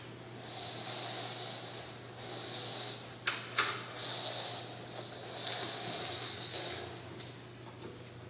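Fire hose being pulled and folded into a metal bumper hose tray: four rasping swishes of the hose jacket sliding against the hose and the tray, each about a second long, with two sharp knocks about halfway through.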